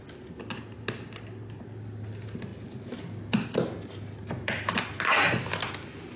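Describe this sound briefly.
Cardboard box and packaging being cut open and handled.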